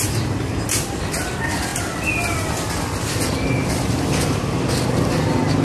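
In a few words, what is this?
rooster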